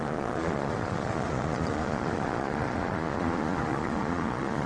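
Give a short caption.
Large car ferry Cap Finistère passing close: a steady rumbling rush of its engines and the water of its wash, even throughout, with no sharp sounds.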